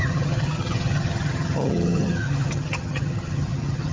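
Small engine running steadily at idle, a constant low pulsing rumble. About two seconds in, a short voice slides down in pitch.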